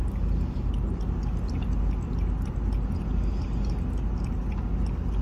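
A cat lapping water from a small glass goldfish tank: soft, quick, irregular little licking clicks over a steady low hum.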